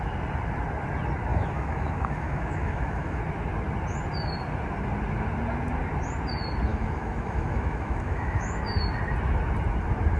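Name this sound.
songbird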